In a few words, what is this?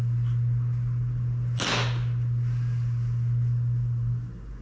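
hum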